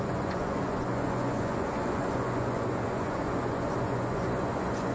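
Steady in-flight cabin noise of a jet aircraft at cruise: the even drone of the engines and rushing air, with a low steady hum underneath.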